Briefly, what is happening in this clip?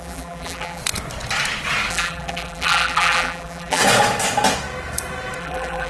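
Hairdressing scissors and a comb working through wet hair: a series of short rustling strokes and snips.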